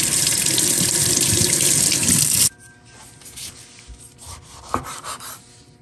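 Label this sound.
water tap, knife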